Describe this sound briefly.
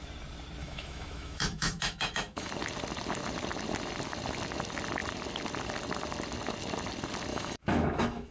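Chicken noodle soup bubbling at a boil in a pot.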